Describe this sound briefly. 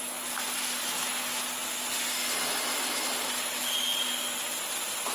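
Paper egg tray production machinery running: a steady mechanical noise with a hum and a high whine.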